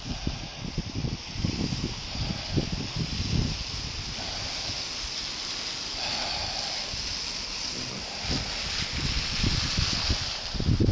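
Car tyres hissing on a wet, slushy road, the hiss swelling in the middle as traffic passes. Wind buffets the microphone with irregular low rumbles, the strongest gust just before the end.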